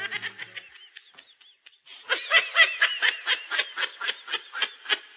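A person laughing in a quick run of high-pitched giggles, starting about two seconds in.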